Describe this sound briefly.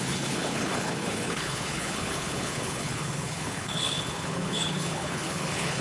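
Steady road traffic noise, with vehicle engines running and passing.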